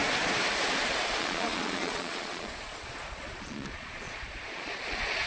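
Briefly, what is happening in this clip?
Sea water rushing and splashing in the wake astern of a moving yacht, a steady shifting wash with some wind on the microphone.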